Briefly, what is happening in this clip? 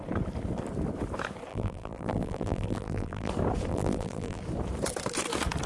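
Wind buffeting the microphone of a camera riding low on a one-wheel electric board, with the board's tyre rolling and crackling over a dirt trail.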